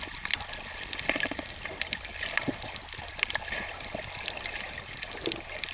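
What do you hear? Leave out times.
Underwater sound picked up by an action camera in its waterproof housing.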